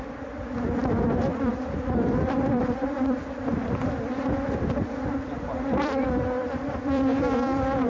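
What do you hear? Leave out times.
Loud, wavering buzz of a swarm of agitated, defensive honeybees as they are shaken from a capture box into a standard hive body. A few sharp knocks from the wooden hive boxes being handled.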